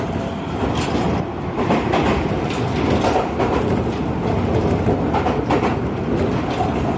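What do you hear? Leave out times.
Keio Inokashira Line electric train running at speed, heard from inside the car: a steady rumble of wheels on the rails with many clicks as the wheels cross rail joints.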